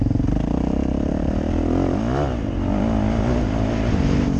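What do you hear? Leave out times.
Yamaha YZ450F four-stroke single-cylinder dirt bike engine being ridden, revving up and down, heard from the rider's helmet with knocks and clatter from the rough track.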